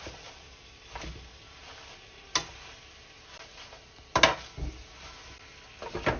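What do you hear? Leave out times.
Spinach frying in hot oil, tossed with tongs: a light sizzle under sharp clicks and knocks of the tongs against the pan.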